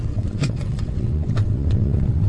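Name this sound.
car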